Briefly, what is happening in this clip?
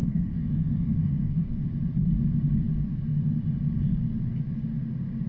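Heavy trucks running on the highway: a steady low engine and road rumble.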